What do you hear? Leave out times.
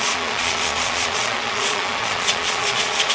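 Sandpaper rubbing along a balsa wood dowel, drawn back and forth by hand: a steady scratching in repeated strokes, smoothing the rough surface left by cutting the dowel.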